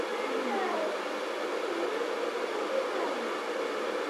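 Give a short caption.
A steady rushing noise, like a fan or running appliance, with faint wavering voices under it.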